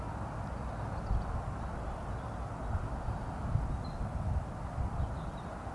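Wind buffeting an outdoor camera microphone: a steady, fluttering low rumble over a hiss of moving air.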